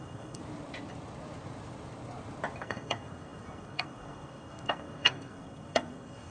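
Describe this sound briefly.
Steel lug wrench clinking against the wheel nuts as they are loosened, with scattered sharp metallic clicks.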